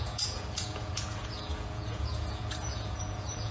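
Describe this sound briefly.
Birds chirping over a steady low hum.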